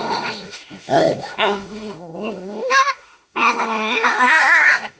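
Two Cane Corso dogs, a mother and her puppy, growling during a rough wrestling match, with a longer wavering vocal sound about four seconds in: the mother dog correcting the puppy.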